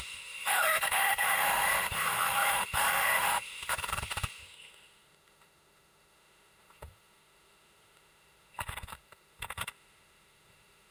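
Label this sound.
angle grinder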